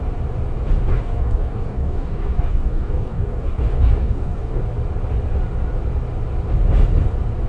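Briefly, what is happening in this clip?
Tsugaru 21-type diesel railcar running slowly, heard inside the car.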